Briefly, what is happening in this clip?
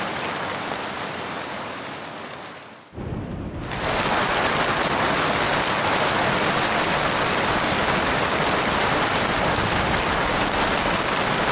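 Heavy rain falling steadily.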